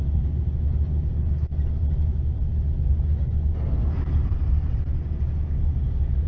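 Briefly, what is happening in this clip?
Steady low rumble of a Mercedes-Benz diesel coach engine and road noise, heard inside the cabin of an Irizar New Century 3.90 coach cruising on a highway.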